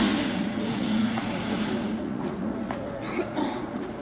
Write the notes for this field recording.
today is Lithuanias National Day. some concert heard in the distance and people still working at home...